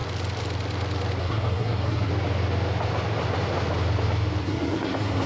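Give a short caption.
Diesel-hauled container freight train passing.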